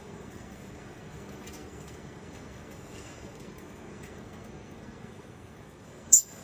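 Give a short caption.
Steady low mechanical hum, with about nine short, very high-pitched chirps scattered through it, typical of the calls of small monkeys such as tamarins and marmosets.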